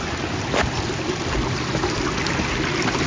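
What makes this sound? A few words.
creek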